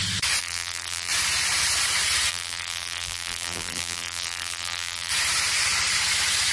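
Water from a hose pouring onto the soil of watermelon planting holes, a steady hiss, over the low steady running of a small engine. About half a second in, a strong low hum gives way to the hiss.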